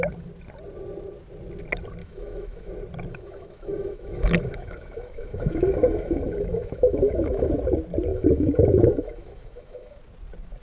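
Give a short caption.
Muffled underwater sound of river water picked up by a submerged camera: a low rushing rumble that swells and fades, with bubbling and scattered sharp clicks and knocks.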